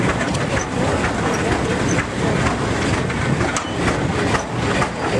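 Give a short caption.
Case steam traction engine running with its exhaust chuffing.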